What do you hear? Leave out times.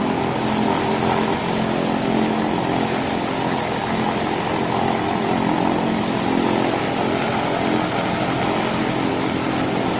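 Douglas DC-3 Dakota's Pratt & Whitney R-1830 Twin Wasp 14-cylinder radial engines running steadily on a ground run, getting slightly louder through the stretch.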